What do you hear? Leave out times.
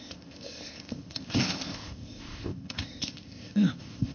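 Handling noise: scattered clicks and rustling.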